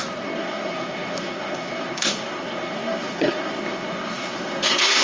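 Plastic prying picks clicking against the glass and metal edge of an iPod Touch 4th generation as its screen is pried open. A few sharp clicks come, the sharpest about two seconds in, then a short rattling cluster near the end, over a faint steady hum.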